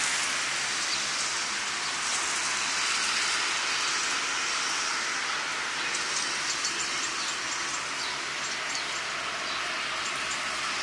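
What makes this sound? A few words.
surf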